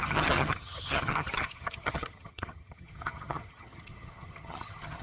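Powder snow scraping and rustling over a helmet camera's microphone as a skier goes down in deep snow, with irregular knocks and crunches, louder in the first second or so and then quieter.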